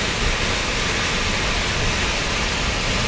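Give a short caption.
Water jetting from an opened dam sluice valve into the river below: a steady, even rush of water.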